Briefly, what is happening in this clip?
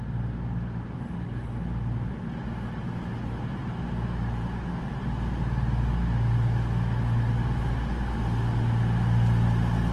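CrossCountry Voyager diesel multiple unit's underfloor diesel engines running with a steady low hum, growing louder as the train comes in alongside the platform.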